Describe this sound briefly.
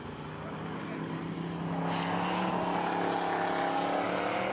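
Off-road race trucks' engines revving on a dirt track, their pitch repeatedly rising and falling, with several louder surges as they pass.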